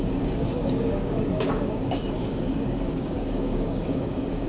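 Steady low background din of a busy food stall, with several light clicks and clinks of utensils in the first couple of seconds.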